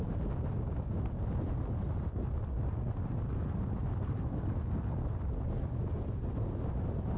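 Strong wind rushing over the microphone of a camera mounted on a car travelling at about 90 km/h, mixed with road noise in a steady low rumble.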